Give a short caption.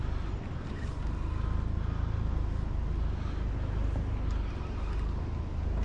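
Boat outboard motor idling steadily in neutral, a continuous low rumble.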